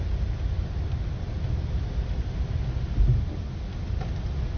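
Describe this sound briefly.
Steady low rumble of a conveyor tunnel car wash heard from inside a waiting car.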